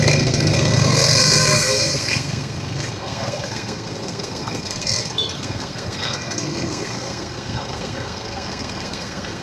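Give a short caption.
Roadside traffic and background voices of onlookers.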